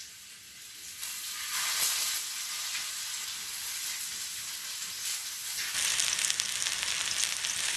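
Chicken kebab skewers sizzling as they fry in oil on a flat griddle pan, a steady hiss that grows louder a second or so in and again about five and a half seconds in.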